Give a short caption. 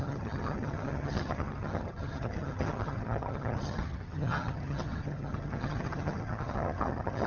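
Enduro mountain bike descending a rough trail at race speed: continuous clatter of the bike and tyres over rocks and gravel, with frequent knocks, and wind buffeting the microphone.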